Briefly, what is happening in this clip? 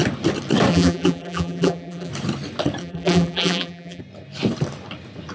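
A Boston Terrier tearing at a cardboard box with its teeth: irregular bursts of ripping and crunching cardboard.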